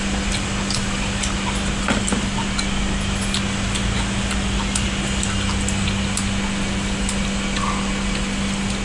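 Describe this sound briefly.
Soft eating sounds from someone eating watered rice by hand.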